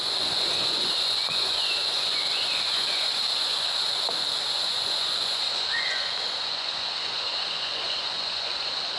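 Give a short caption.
A river flowing steadily, with a constant high-pitched drone above it and a few faint bird chirps.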